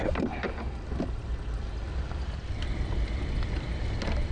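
Wind buffeting the microphone, a steady low rumble, with a few short knocks and clatters in the first second and another near the end.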